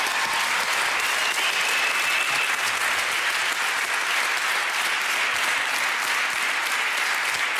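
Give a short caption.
Audience applauding steadily after a speaker is introduced.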